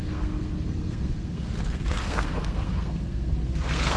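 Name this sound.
waves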